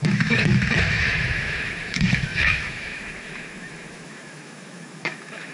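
Aerial firework shells bursting: three sharp bangs in the first second, two more a little after two seconds in, and a single bang about five seconds in, each trailing off in an echoing rumble.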